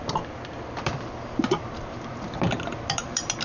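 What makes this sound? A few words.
food chopper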